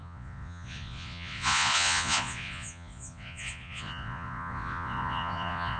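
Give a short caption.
Outdoor ambience of small birds chirping in short repeated rising notes over a steady hiss.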